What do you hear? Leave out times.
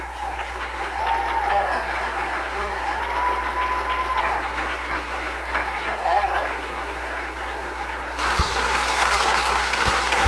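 A church congregation applauding.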